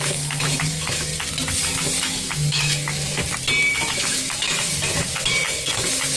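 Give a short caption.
Chopped onion and garlic sautéing in oil in a stainless steel pot, sizzling, while a spatula stirs and scrapes against the metal in frequent clicks.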